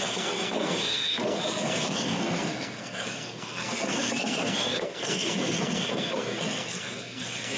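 Electric R/C monster trucks racing across a concrete floor: motors whining with a high pitch that rises and falls as they speed up and ease off, tyres scrubbing, and a few sharp knocks along the way.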